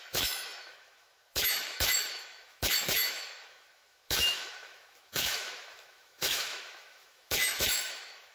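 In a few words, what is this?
rifle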